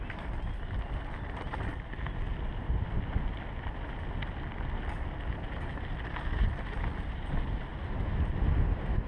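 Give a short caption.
Wind buffeting a handlebar-mounted action camera's microphone while a mountain bike rolls over a gravel track. The tyres rumble over the gravel.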